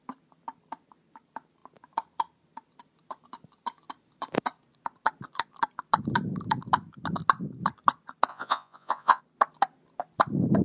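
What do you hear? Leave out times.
Horse grazing: rapid, irregular crunchy clicks of grass being torn and chewed, with a few low breathy snorts.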